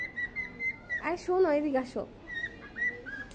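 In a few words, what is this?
cockatiel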